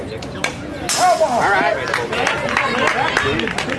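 A pitched baseball pops sharply into the catcher's leather mitt about a second in: a called or swinging strike. Several spectators' voices call out after it.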